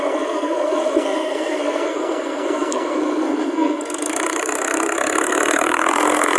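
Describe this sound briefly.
Diesel engines of tractors and a backhoe loader running at a dig site.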